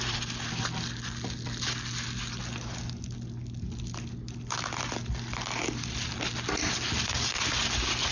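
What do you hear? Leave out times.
Bubble wrap crinkling and rustling as it is handled and unwrapped by hand, in uneven spurts of sharp crackles with a few short pauses.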